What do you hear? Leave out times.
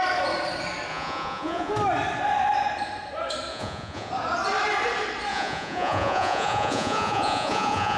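Indoor basketball game: a basketball bouncing on the hardwood-style gym court amid players' voices calling out, with the echo of a large hall.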